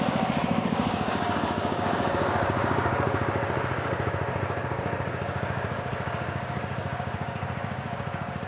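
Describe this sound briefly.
Single-cylinder diesel engine of a two-wheel Sifang power tiller, running steadily under load while tilling.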